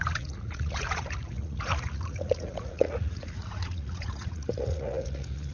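Shallow water splashing and trickling in irregular bursts as someone wades and handles things in the water, over a steady low hum.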